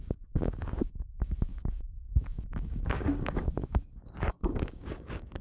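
Handling noise of a phone sealed in a plastic waterproof case: many quick knocks, thumps and rubbing against the plastic as it is moved about, over a low rumble.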